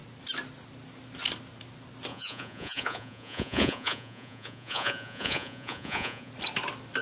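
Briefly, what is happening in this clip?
Caged orange-cheeked waxbills and a society finch chirping: short, sharp, high-pitched calls at irregular intervals, sometimes two or three in quick succession.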